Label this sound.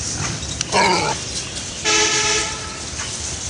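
vehicle horn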